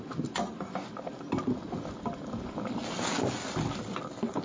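Food cooking in a wok: scattered knocks and clinks of utensils against the pan, with a louder hissing sizzle starting about three seconds in.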